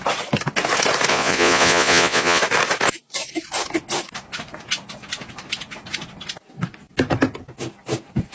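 Water sloshing and splashing as a flat mop is worked up and down in a plastic bucket of water. After a brief break about three seconds in, a run of separate scrapes and clicks follows as the plastic mop head moves over the tile floor.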